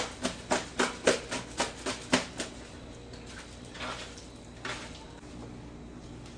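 A plastic bag of seasoned chicken pieces shaken by hand, giving a fast rhythmic crackle about four to five times a second that stops about two and a half seconds in, followed by a few softer rustles.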